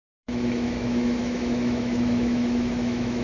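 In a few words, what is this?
appliance motor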